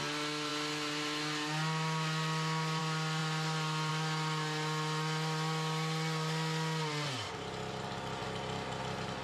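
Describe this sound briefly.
Two-stroke chainsaw running at high throttle.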